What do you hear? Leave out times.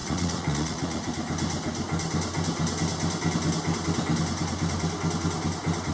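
Honda Recon 250 ATV's single-cylinder four-stroke engine idling steadily on choke just after a cold start, warming up on a freshly installed carburetor.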